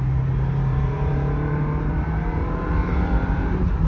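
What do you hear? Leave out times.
Ferrari F355's 3.5-litre V8 engine heard from inside the cabin under way. Its note climbs in pitch and drops back at several gear changes, with long steady cruising stretches in between, over a constant rumble of road and wind noise.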